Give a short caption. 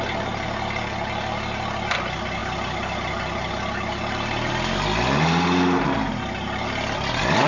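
Yamaha 300 hp four-stroke V6 outboard running on a flushing hose, idling steadily and revved up and back down several times.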